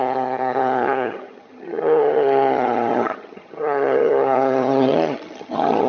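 Two grizzly bears roaring as they fight: four long, drawn-out roars in a row, about a second and a half each with short breaks between, each dropping in pitch as it ends.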